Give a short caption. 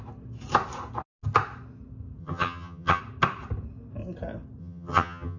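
Chef's knife chopping green bell pepper on a wooden cutting board.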